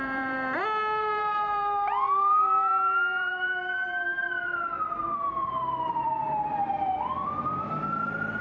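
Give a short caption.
2010 Seagrave Marauder II fire engine sounding its warning devices on an emergency response.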